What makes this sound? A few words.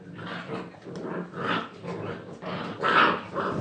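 puppy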